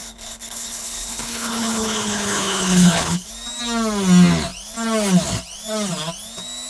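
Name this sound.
rotary tool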